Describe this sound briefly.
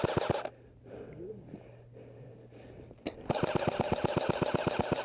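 AK-pattern airsoft electric gun firing full auto.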